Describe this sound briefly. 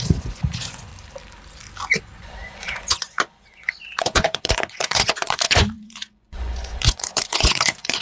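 Car tyre crushing small plastic toys, a Rubik's cube among them: a run of sharp plastic cracks and crunches, in several short takes with brief silences between them.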